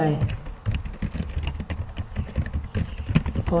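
Typing on a computer keyboard: a quick, irregular run of key clicks lasting about three seconds.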